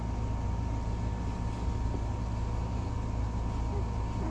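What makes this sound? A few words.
puppy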